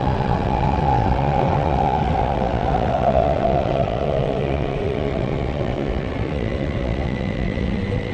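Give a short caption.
Kaohsiung MRT train heard from inside the passenger car: a steady rumble of wheels on rail that eases as the train slows on its approach to a station.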